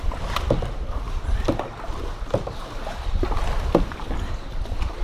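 Canoe paddling: paddle strokes give sharp, irregular knocks and splashes about once or twice a second, over a steady low rumble.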